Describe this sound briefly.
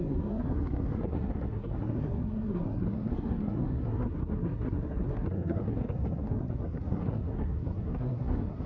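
Heavy wind buffeting the microphone as a Porsche 718 Boxster GTS is driven at track speed. Its engine note sits faintly beneath the wind, rising and falling in pitch.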